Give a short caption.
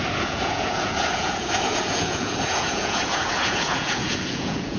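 Boeing 737-400's CFM56-3 jet engines on landing approach.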